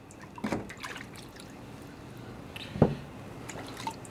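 Water dripping and a few light knocks as a wet Suehiro 320-grit whetstone is set into its holder over a water trough. The loudest knock comes about three seconds in.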